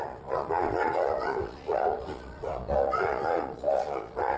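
Dogs barking repeatedly, about three barks a second, from a shelter's kennel runs.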